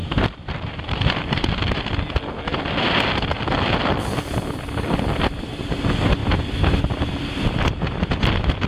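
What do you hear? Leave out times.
Wind buffeting the microphone on a moving motorcycle, gusty and uneven, over a low rumble of engine and road.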